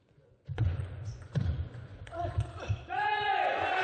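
Table tennis rally: sharp clicks of the celluloid ball off bats and table, with two heavy thuds about one and one and a half seconds in. About three seconds in, a loud drawn-out shout follows, a player's yell at the end of the point.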